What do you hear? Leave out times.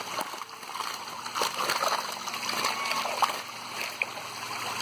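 Water jets from a perforated PVC spray-bar aerator splashing and trickling steadily into a fish tank, with sloshing as a hand net is swept through the water.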